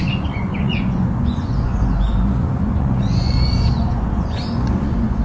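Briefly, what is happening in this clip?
Birds chirping and calling.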